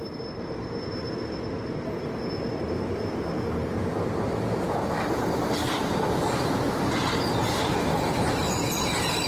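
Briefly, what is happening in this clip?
São Paulo Metro Line 1-Blue train running past on elevated track.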